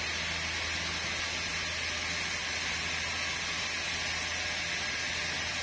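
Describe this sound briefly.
Large Hatta Iron Works log band saw running steadily, its blade cutting lengthwise through a big trembesi (rain tree) log, with a deep machine hum beneath the hiss of the cut.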